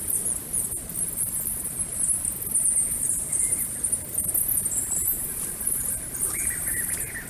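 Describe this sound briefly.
Forest birdsong from the nest camera's microphone, played sped up with the time-lapse so it comes out as a dense, very high-pitched squeaky twittering.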